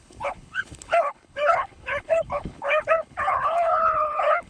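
Pack of beagles baying as they run a rabbit's scent line: a string of short choppy barks from several hounds, then one long drawn-out bawl about three and a half seconds in.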